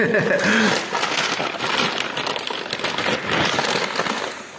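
A clear plastic bag crinkling and rustling as it is handled and opened by hand, with irregular small crackles throughout.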